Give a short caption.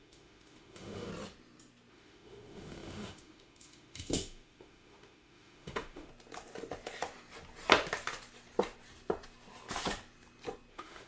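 Hands handling a cardboard trading-card box and opening it.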